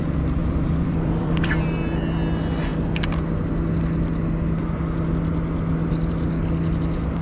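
Engine running steadily in the distance at one unchanging pitch, a constant low hum.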